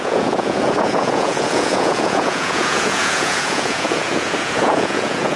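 Rolls-Royce Trent 700 jet engines of an Airbus A330-300 running as the airliner rolls along the runway: a steady, loud jet rush with no clear whine.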